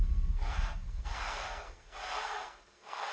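Wooden block sliding along the slot between plywood rails, four short scraping strokes of wood rubbing on wood, about half a second each.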